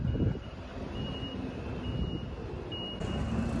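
A reversing alarm beeping four times, each beep short and high-pitched, a little under a second apart, over a steady low rumble of street traffic.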